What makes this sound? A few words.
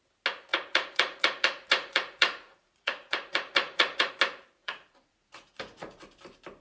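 knife chopping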